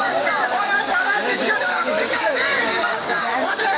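Several people talking at once, with loud overlapping voices of a crowd and no words standing out.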